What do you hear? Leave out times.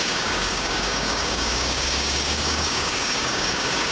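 Airbus EC135 helicopter's twin turbines and rotor running steadily on the pad before takeoff, a continuous whine and rush heard from a distance.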